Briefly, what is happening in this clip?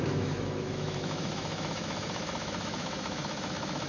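Japanese-made Dressmaker sewing machine running steadily on its electric motor, the motor's hum making most of the sound. The machine, freshly cleaned and oiled, is being run in to work off leftover rust.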